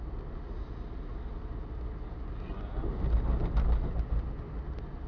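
Car driving, heard from inside the cabin: a steady low rumble of engine and tyres on the road. It grows louder for about a second, partway through, with a few short knocks.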